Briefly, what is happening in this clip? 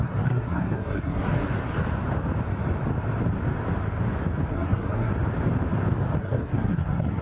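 Steady road and wind noise heard from a moving car.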